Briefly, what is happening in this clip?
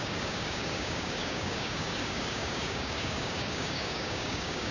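Waterfall's steady rush of falling water, with small birds chirping in short calls scattered over it.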